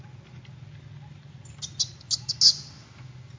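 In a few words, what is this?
monkey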